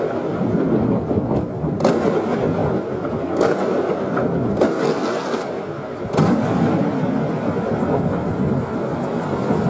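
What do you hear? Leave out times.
Fireworks exploding, slowed to half speed: a continuous rumble of bangs.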